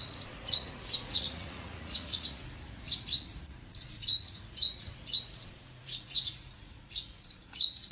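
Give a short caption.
Caged Javan bush lark (branjangan) singing continuously.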